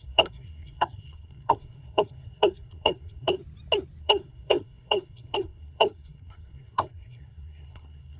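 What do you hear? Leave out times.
Watercock calling.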